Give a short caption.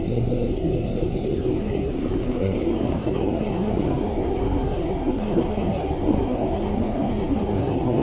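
Twin turboprop engines and propellers of a Beechcraft King Air, a loud, steady drone heard from inside the cockpit.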